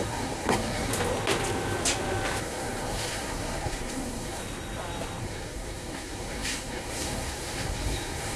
2022 trainstation atmopheric+steps staircase 001
walking the steps in an train
field-recording, foot, foot-steps, rail, stair, staircase, steps, train